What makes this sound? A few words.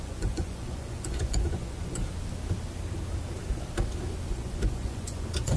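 hand tools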